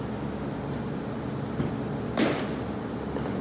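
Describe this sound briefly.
Steady motor hum from machinery running in an indoor batting cage, with a few sharp knocks on top. The loudest knock.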